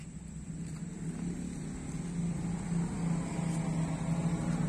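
A motor vehicle's engine running steadily, a low hum that grows louder over the first couple of seconds.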